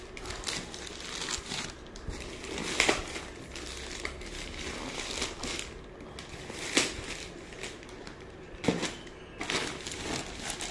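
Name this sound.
plastic bag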